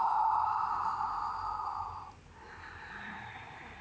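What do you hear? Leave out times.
A woman's audible breathing during a Pilates roll-down.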